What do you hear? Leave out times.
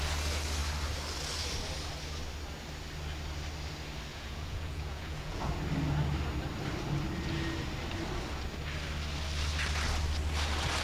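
Wind rumbling on the microphone.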